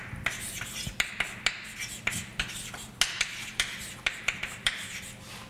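Chalk writing on a blackboard: an irregular run of sharp taps and short scratches, several a second, as the letters go down, over a steady low hum.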